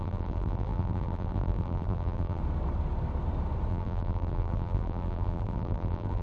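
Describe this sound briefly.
Jeep engine running steadily with a constant low hum and road noise, heard from the hood.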